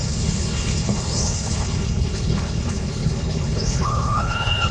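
A baby long-tailed macaque giving a thin whining cry about four seconds in, rising then levelling over about a second, over forest insects making repeated short rising chirps and a steady low rumble.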